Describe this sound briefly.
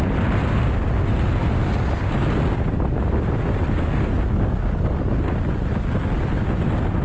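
Wind buffeting the microphone of a camera carried by a skier descending a piste at speed: a loud, steady low rumble with a rushing hiss.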